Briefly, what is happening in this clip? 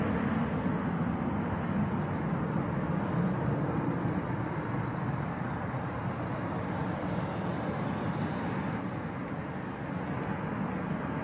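Boeing 737-900ER's CFM56-7B turbofan engines at approach power as the jet comes in low on final approach with gear down: a steady jet rumble and hiss.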